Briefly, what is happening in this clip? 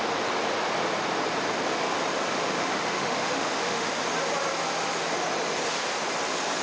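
R68 subway train pulling into the station and running along the platform: a steady, even rushing noise of wheels on rail.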